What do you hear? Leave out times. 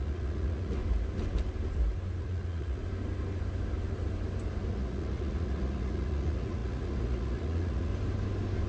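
Steady low rumble of a car on the move, engine and road noise.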